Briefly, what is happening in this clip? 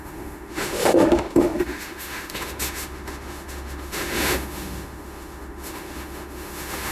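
Paper and craft materials handled on a wooden worktable: intermittent rustling and a few sharp knocks.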